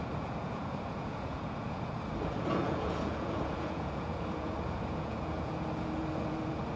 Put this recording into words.
construction yard, machine growl in distance, 공사장, 원거리 철거 소음